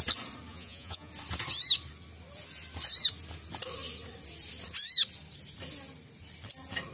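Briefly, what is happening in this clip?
Sogon (brown-throated sunbird) singing.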